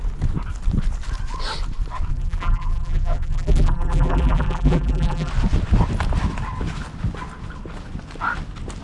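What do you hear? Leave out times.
Handling noise from a camera strapped to a beagle's back as it walks: a dense patter of knocks, rubs and rustles in time with its steps, with low rumble from the mount jostling.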